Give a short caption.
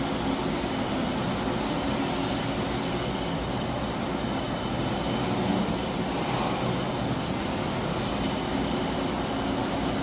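Mobile crane's diesel engine running steadily, a constant low mechanical hum.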